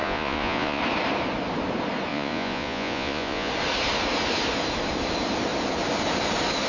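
Twin turbofan engines of a jet airliner at takeoff thrust on the runway: a loud, steady rushing noise that cuts off suddenly near the end.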